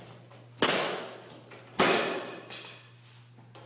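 Two loud crashes about a second apart: a painted canvas on its wooden stretcher frame being slammed down to smash it, each crash trailing off briefly.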